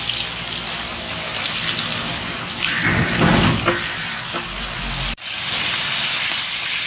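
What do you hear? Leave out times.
Breaded chicken fingers deep-frying in a large kadai of hot oil: a steady sizzling hiss of bubbling oil.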